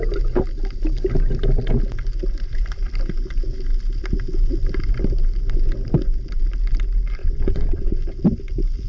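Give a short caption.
Muffled underwater sound from a phone held in shallow seawater: a steady low rumble and gurgling with many scattered clicks and knocks, and a thin steady high tone.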